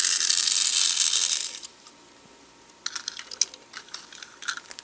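Battery-powered micro toy train engine running in the hand, its small motor and plastic gears whirring steadily, stopping about two seconds in. Then a few light plastic clicks and taps as the toy is handled and set down.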